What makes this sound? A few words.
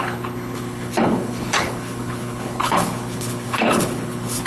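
lathe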